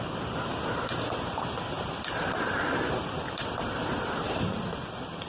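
Small push-button clicking, pressed and released four times at a steady pace of roughly once every second and a bit, each press a sharp click followed by a softer release click, as the LED face mask is switched from one face to the next. Otherwise near silence.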